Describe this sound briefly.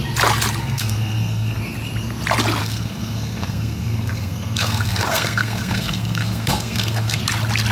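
Splashing and sloshing in shallow muddy water.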